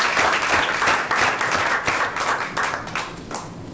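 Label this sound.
applause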